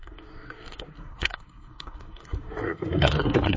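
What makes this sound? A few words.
water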